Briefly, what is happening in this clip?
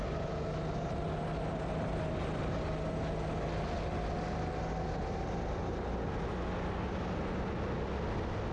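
Sodi RX-8 kart's 270cc four-stroke single-cylinder engine running hard under a lap of qualifying, its pitch dipping and climbing again several times through the corners. It is heard with heavy wind rush on a helmet-mounted camera.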